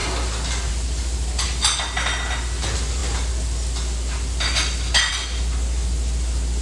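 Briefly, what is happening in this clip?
Metal pans and utensils clattering on a restaurant grill line.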